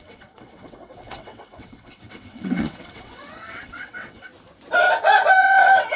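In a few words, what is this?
rooster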